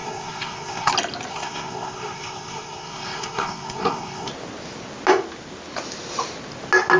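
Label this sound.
pouring soda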